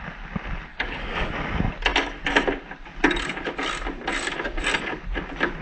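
Hand socket ratchet clicking as a nut is run down and tightened, in short ratcheting strokes: fainter at first, then a run of sharper strokes about two a second from about two seconds in.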